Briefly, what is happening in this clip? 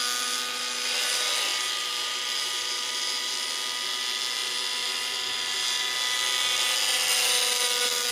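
Align T-Rex 600 nitro radio-controlled helicopter in flight, its O.S. 55 glow engine and rotors making a steady whine. The pitch bends up and down a little, and the sound swells as it passes.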